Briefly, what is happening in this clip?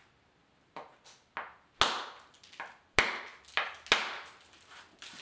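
Stone knapping: a hand-held hammerstone striking the edge of a dark stone core, chipping flakes off.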